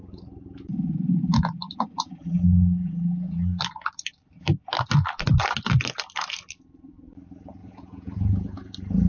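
A car tyre rolling slowly over objects on asphalt: a low rumble of rubber on road, broken by sharp cracks and crunches as things give way under the wheel. About halfway through comes a rapid run of cracking as small plastic tubs are crushed.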